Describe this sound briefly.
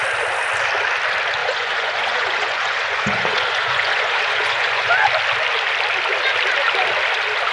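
Shallow river water flowing steadily, an even rushing sound of current rippling over a stony bed.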